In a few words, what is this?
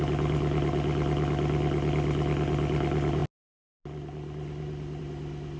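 car engine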